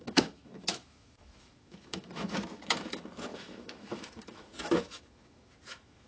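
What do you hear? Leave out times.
Scattered sharp clicks and knocks of the plastic canopy and its latch on a Traxxas Spartan RC boat hull as the latch is undone and the canopy is lifted off, with light handling rustle between them.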